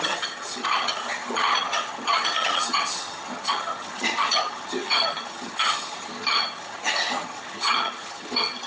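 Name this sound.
barbell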